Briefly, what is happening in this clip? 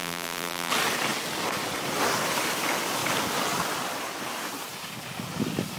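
Rushing noise of skis sliding over snow.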